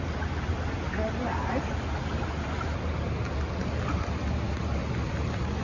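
Steady rush of the River Derwent's shallow water running over its stony bed.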